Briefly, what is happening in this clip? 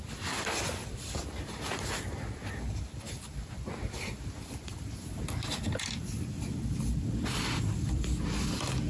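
Small white mini sewing machine running and stitching through cotton fabric, with the rustle and scratch of the fabric being guided by hand.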